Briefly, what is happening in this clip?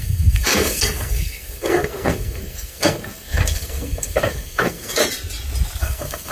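Rustling and footsteps in dry brush with scattered light metallic clinks from scrap metal, over a low rumble.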